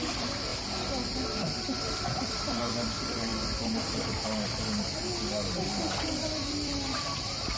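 Steady high-pitched buzz of cicadas over the distant, overlapping voices of people chatting and calling in and around a swimming pool.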